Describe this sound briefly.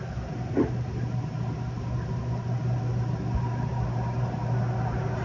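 Steady low background hum, with a few faint ticks scattered through it.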